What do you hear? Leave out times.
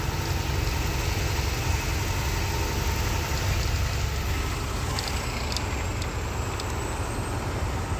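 Truck engine and road noise heard from inside the cab: a steady low rumble while the truck drives.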